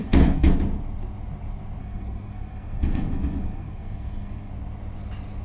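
Two sharp knocks about a third of a second apart, then a softer handling rustle about three seconds in, over a low steady hum.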